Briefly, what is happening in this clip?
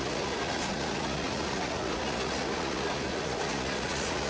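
Freight train of tank cars and covered hoppers rolling past close by at a grade crossing: a steady, loud rolling noise of steel wheels on rail, with occasional clicks from the wheels.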